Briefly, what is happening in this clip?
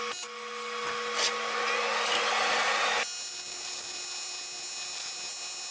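AC TIG welding arc on 7075 aluminium, fusing a tee joint with filler rod.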